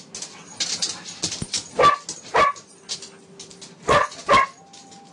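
Two dogs wrestling in play: four sharp play barks in two quick pairs, about two seconds apart, over light scuffling.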